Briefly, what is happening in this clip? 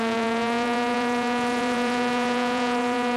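RC model T-28 airplane's motor and propeller heard from on board, a steady high buzz at high throttle with wind noise rushing past.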